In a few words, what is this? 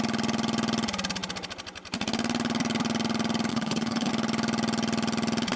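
lawn mower engine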